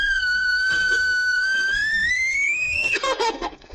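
A girl's long, loud, high-pitched scream. It holds one pitch for about two seconds, then rises and breaks off about three seconds in, followed by short broken vocal sounds.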